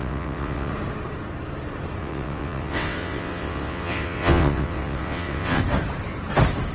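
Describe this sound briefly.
Walt Disney World Mark VI monorail car standing at a station with its doors open, its steady hum and air hiss filling the cabin.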